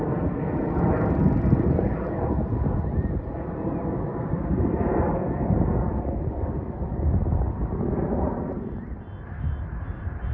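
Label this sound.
airplane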